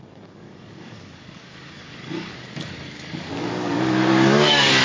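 BMW F850GS parallel-twin engine coming closer and getting louder as it climbs a loose gravel track, revving up in pitch as it passes close. Near the end a hiss of gravel and dirt is sprayed by the spinning rear tyre.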